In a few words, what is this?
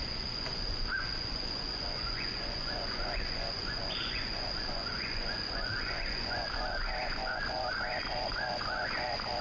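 whip-poor-will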